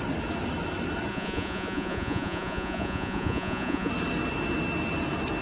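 Roller embossing machine running steadily as an MDF board feeds through under its heated patterned roller: an even mechanical hum, with a faint high steady whine coming in about halfway through.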